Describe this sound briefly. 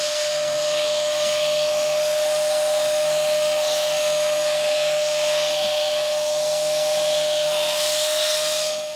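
Dyson vacuum cleaner switched on, its motor spinning up to a steady high whine with rushing air as the crevice tool sucks dirt and leaves out of a car's front radiator opening.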